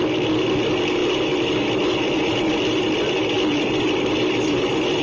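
Steady riding noise from a camera mounted on a moving bicycle: a continuous mechanical hum of tyres and drivetrain on the road that holds level throughout.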